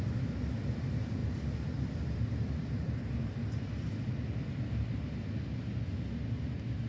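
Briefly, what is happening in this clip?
Freight train of Fas and Eas open wagons rolling past.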